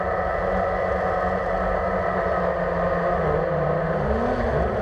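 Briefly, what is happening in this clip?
Drone's electric motors and propellers whirring steadily, heard through the camera mounted on it; the pitch wavers up and down as it manoeuvres.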